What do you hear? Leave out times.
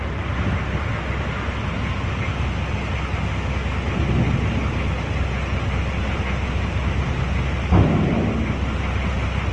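Steady engine noise of a small river car ferry under way as it comes in to the landing.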